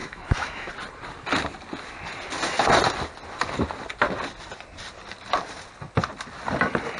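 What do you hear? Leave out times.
Footsteps over loose debris of broken boards, brick and trash, with irregular knocks and scrapes as the boards shift underfoot.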